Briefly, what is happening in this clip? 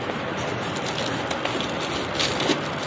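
Plastic packaging bag crinkling and rustling in irregular crackles as it is handled and pulled out of a cardboard box, over a steady background hiss.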